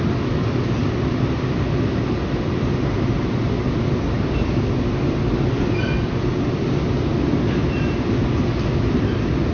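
Steady running rumble heard from inside a moving Seoul Subway Line 4 electric train car (set 471), with a few faint, brief squeaks scattered through it.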